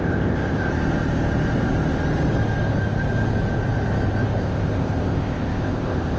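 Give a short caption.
ATV engine running on the move.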